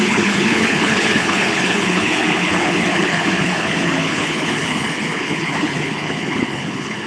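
Oscar H-set electric intercity train pulling into the platform, its carriages rolling past close by: a steady wheel-and-carriage rumble with a faint falling motor whine, easing off as the train slows.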